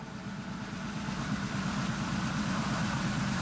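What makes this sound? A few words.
diesel locomotive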